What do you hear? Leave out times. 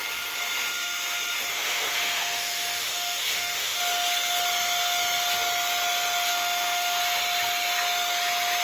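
Cordless electric air duster running: a steady high motor whine over a hiss of rushing air as it blows dust out of a computer case.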